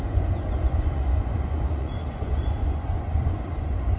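A steady low rumble that flickers in loudness but never stops.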